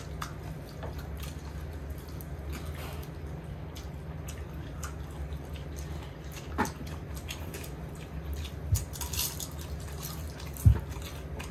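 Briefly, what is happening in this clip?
People eating a meal: chewing and scattered clicks and taps of cutlery and dishes.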